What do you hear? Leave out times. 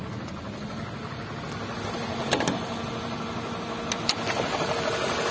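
Suzuki Ignis engine idling with a rough growl from the accessory belt drive, the sign of a worn V-belt tensioner pulley bearing.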